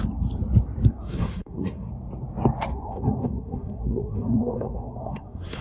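Small phone screws being driven with a precision screwdriver into the metal brackets of a smartphone: light clicks and scrapes of the bit, with a few short scratchy bursts.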